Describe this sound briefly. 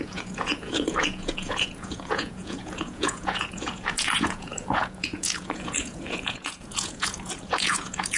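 Close-miked biting and chewing of a fried breaded cheese stick: the crisp coating crunches and crackles in quick, irregular bursts with each chew, along with wet mouth sounds.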